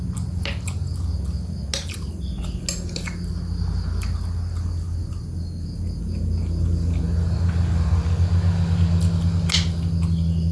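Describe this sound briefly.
A person eating rice and bamboo-shoot stew with a metal spoon: chewing, with small clicks and scrapes of the spoon against the bowl, and three sharper clinks spread through. A steady low hum runs underneath.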